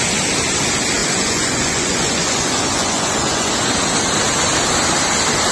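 Fast white water of a small waterfall rushing down over rocks in a steady, even rush.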